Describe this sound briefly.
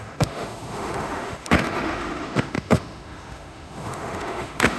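Aggressive inline skate wheels rolling on concrete.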